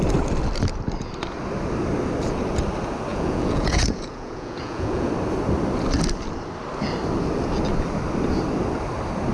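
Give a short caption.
Steady low rushing noise with a few sharp knocks and clicks from handling a baitcasting rod and reel while fighting a fish.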